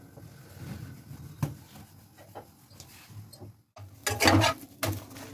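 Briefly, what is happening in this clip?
Irregular kitchen clatter: sharp knocks and clicks of metal tongs against a tava and stove as rotis are turned over a gas burner, over a faint low hum.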